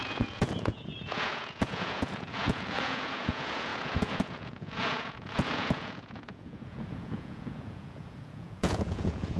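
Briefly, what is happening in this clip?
Aerial fireworks shells launching and bursting in quick succession.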